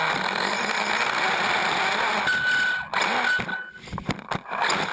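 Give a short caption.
Team Associated RC8.2e brushless electric 1/8-scale buggy racing, heard from a camera mounted on the car. The motor's whine rises and falls with the throttle over drivetrain and tyre-on-dirt noise.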